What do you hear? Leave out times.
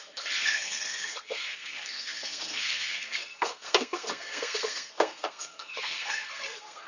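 Steel plastering trowel scraping across a freshly plastered wall in repeated strokes as the plaster is flattened and polished.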